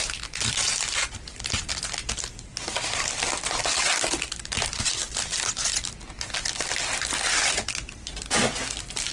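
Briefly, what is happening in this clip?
Packaging of 2019 Topps Series 2 baseball cards being torn open and crinkled by hand: the box and its foil-wrapped packs. It comes as irregular rips and rustles.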